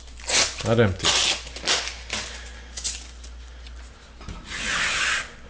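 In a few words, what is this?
lint roller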